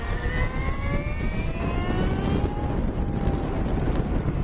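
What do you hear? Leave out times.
Electric motorcycle motor and drive whine, the 2016 Victory Empulse TT's, climbing steadily in pitch as the bike pulls away and gathers speed.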